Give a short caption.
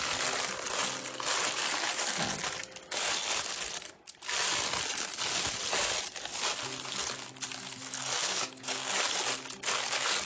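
Clear plastic cellophane wrap crinkling and rustling as it is pulled off a bundle of small bagged diamond-painting drills. It comes in irregular bursts.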